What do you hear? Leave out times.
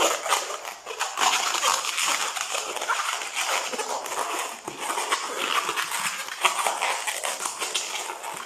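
Latex modelling balloon squeaking and rubbing under the fingers as it is twisted into small bubbles.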